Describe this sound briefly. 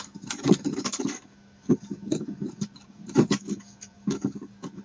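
Fingers untying and pulling nylon strings out of a classical guitar's tie-block bridge: irregular scratching, rustling and small clicks of string and fingers against the bridge and wooden top. A faint steady hum runs underneath.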